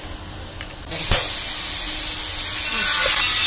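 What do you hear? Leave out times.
Hand tools on a bare engine block.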